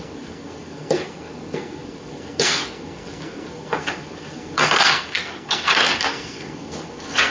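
Coins being handled on a table: a few separate clicks and clinks, then a busier run of clinking and sliding about four and a half seconds in, and two more clinks near the end.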